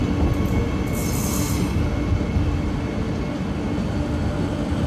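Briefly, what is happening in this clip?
A TER Hauts-de-France double-deck passenger train moving slowly past on the adjacent track, with a steady running hum and rumble and a couple of brief hissing noises.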